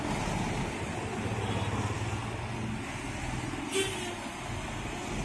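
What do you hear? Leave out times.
Large coach diesel engines running as the buses idle and move through a bus terminal, amid traffic noise.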